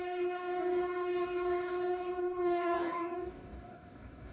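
Indian Railways electric locomotive sounding one long horn blast as it runs through the station, the chord dropping slightly in pitch a little over a second in and cutting off about three and a half seconds in. After that comes the quieter rumble and clatter of the freight wagons rolling past.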